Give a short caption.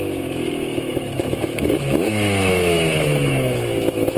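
Dirt bike engine running under load on a trail, its pitch rising and falling constantly with throttle and gear changes.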